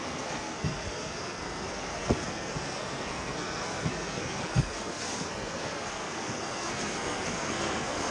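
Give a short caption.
Rogue River whitewater rushing and churning around a raft, a steady hiss of fast, turbulent water.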